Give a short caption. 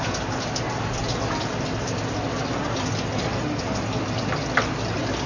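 Tap water running steadily and splattering onto a wet plastic cutting board.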